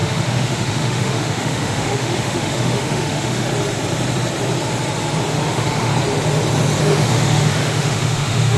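Roll-to-roll paper lamination and slitting machine running steadily: a constant low motor hum with the rushing of rollers and the paper and foil web feeding through.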